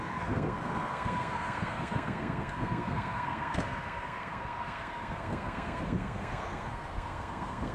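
Steady road noise from a car moving slowly along a road, a low rumble with a faint steady high whine running through it.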